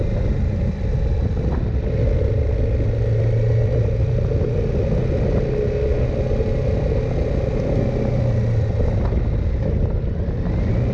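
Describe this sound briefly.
KTM 890 Adventure R's parallel-twin engine running under way, its pitch shifting a little, over a low wind rumble.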